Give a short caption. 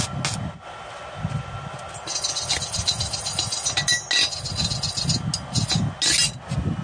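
Stick-welding arc crackling and popping as a joint in square steel tubing is welded.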